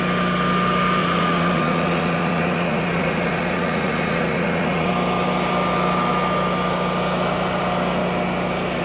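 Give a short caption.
Honeywell-branded Generac whole-house standby generator's two-cylinder engine cranked by its electric starter.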